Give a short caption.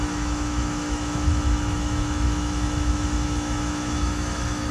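2006 Heil 3-ton heat pump outdoor unit running during a defrost cycle: a steady compressor hum with a low rumble underneath.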